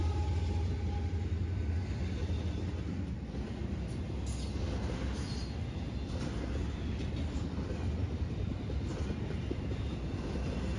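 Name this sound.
freight train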